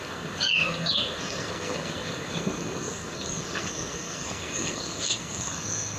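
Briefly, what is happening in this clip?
Kitten trapped in a storm drain mewing.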